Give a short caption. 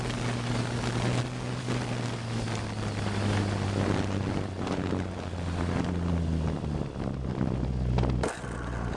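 Onboard sound of a ParkZone T-28 RC plane's electric motor and propeller running at a steady high-pitched whine.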